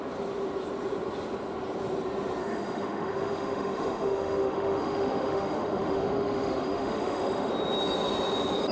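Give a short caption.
Freight train wagons rolling past on the rails: a steady rumble of wheels on track.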